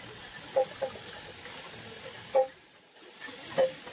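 Handling of a wooden hatchet handle on a wooden workbench: several short, sharp knocks and clicks, the loudest a little past halfway, over a steady low hiss.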